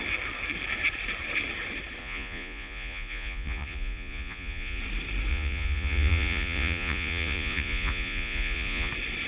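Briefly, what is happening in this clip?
Steady hiss of sliding over packed snow on a ski slope, with wind rumbling on the microphone.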